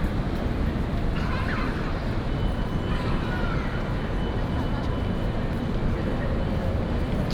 HSR Zuoying Station, Taiwan - In the station hall
In the station hall, trunk